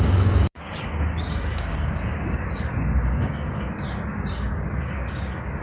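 Small birds chirping now and then over a steady background hiss, with a brief dropout about half a second in.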